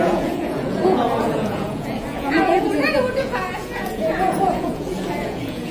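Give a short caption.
Indistinct chatter of several people talking at once, echoing in a large stone hall.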